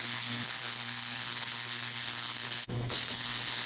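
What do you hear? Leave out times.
Arc welding rebar braces to steel: a couple of short tack strikes.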